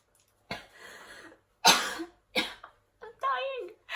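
A woman coughing about three times, hand over her mouth, the loudest cough about two seconds in, followed near the end by a short voiced sound.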